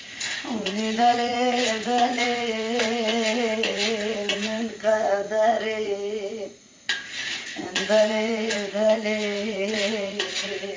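A woman singing unaccompanied in long, wavering held notes, breaking off briefly about six and a half seconds in, over the clinks and scrapes of a metal spoon stirring terebinth (menengiç) berries in a metal pan as they roast.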